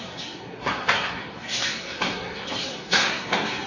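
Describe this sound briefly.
Sofa parts being handled during assembly.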